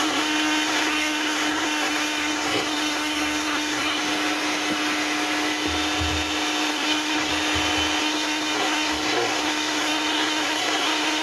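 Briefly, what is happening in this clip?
Electric hand mixer running, its beaters whipping egg whites to stiff peaks in a stainless steel bowl.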